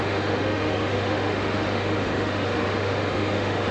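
Feed mixer's engine idling steadily, an even low drone without breaks.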